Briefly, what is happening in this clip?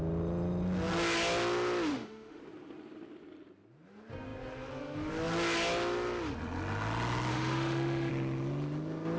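Porsche 911 (991) flat-six through an Xcentric valvetronic aftermarket exhaust under hard acceleration: the engine note climbs steadily and drops sharply at each quick PDK upshift, several times over.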